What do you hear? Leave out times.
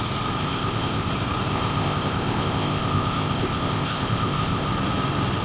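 Band sawmill running steadily as its blade saws lengthwise through a large log, a steady machine drone with a high whine on top.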